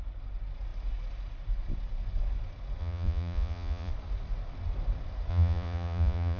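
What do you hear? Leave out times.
Car driving.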